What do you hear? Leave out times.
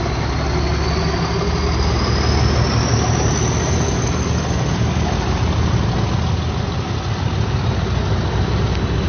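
Class 37 diesel locomotive 37254 with its English Electric V12 engine, a deep pulsing diesel rumble.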